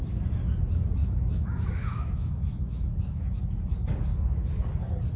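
Small birds chirping: short high chirps repeated about three or four times a second, over a steady low rumble.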